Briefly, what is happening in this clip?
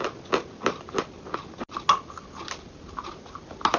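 A lump of chalk being bitten and chewed close to the microphone: many sharp, crisp crunches and cracks in quick runs as it breaks between the teeth.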